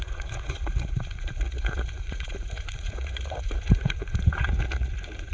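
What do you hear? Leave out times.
Muffled underwater sound of a diver swimming: water rushing and bubbling in uneven surges against the camera housing.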